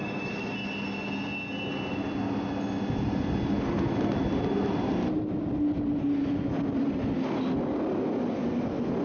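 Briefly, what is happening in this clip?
A London Underground 1972 Mk2 Stock tube train running through a platform: a steady, loud rumble of wheels on rail with a low whine that slides slowly in pitch.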